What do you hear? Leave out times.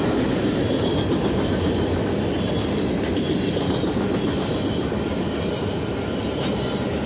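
CSX freight train's open-top gondola cars rolling past: a steady rumble and rattle of steel wheels on rail.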